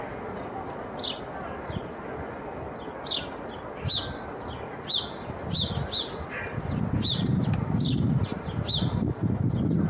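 A bird chirping over and over, short falling chirps about once a second, over a choppy low rumble that swells about halfway through.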